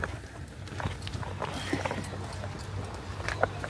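Scattered knocks, clicks and shuffling as people climb out of a van through its open sliding door, with a sharper knock about three and a half seconds in, over a steady low hum.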